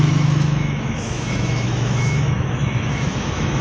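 Road noise while cycling in traffic: a steady rush of wind on the microphone over the low drone of passing motor vehicles, loudest in the first second. Faint short high beeps repeat at an even pace, a little under one a second.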